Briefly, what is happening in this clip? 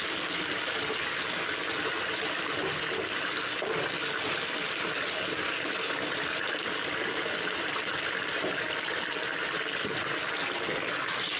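Mustard-green and ash gourd curry bubbling in a watery broth in a wok, with a spatula stirring through it and mashing pieces of ash gourd to thicken the broth, giving a couple of light knocks against the pan.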